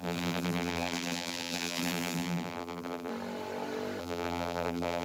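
Roadside traffic: a motor vehicle's engine running steadily nearby, with the hiss of a vehicle passing that swells and fades about one and a half seconds in.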